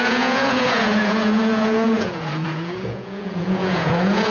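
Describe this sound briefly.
Rally cars driven hard one after another, among them a Mitsubishi Lancer Evolution X and a Ford Fiesta: engines revving high, the note climbing and dropping through gear changes, with brief lulls between passes.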